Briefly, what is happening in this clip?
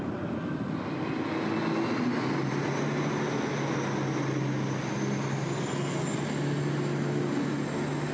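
Trams running on rails.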